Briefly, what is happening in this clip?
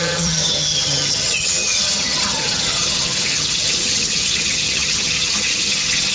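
Syil X7 CNC mill's spindle cutting under flood coolant.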